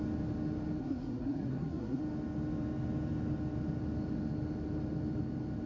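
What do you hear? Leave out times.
Boeing 737-700 jet engines (CFM56-7B turbofans) running steadily: a loud, even noise with a constant hum through it, not rising or falling.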